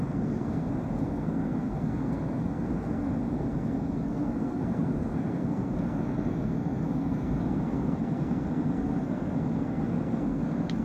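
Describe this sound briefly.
Steady cabin noise of a Boeing 737 jetliner in cruise: engine and airflow noise heard from inside at a window seat. It is a constant low drone that does not change.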